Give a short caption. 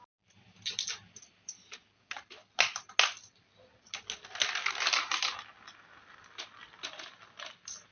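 Marbles rolling and clattering down a plastic marble run, clicking over the cascade steps and chutes.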